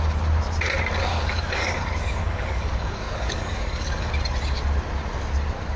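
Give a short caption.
Radio-controlled rock crawler creeping over wooden blocks on a timber beam: its electric motor and gears working, with a few knocks of tyres on wood, over a steady low rumble.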